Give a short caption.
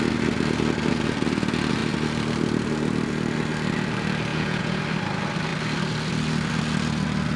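Komatsu PC240LC excavator's diesel engine running continuously under working load, its low note shifting a few times as the hydraulics take up and drop load.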